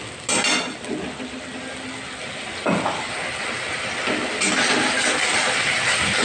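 Metal spatula stirring and scraping onion and spice masala in a metal kadai, with a soft sizzle that grows louder in the second half as the masala is fried down (kashano). Two sharp clanks of the spatula on the pan about half a second in are the loudest sounds, with a few lighter knocks after.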